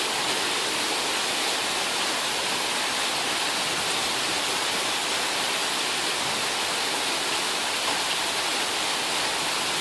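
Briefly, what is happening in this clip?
Steady rain shower falling at night, an even hiss that holds level throughout.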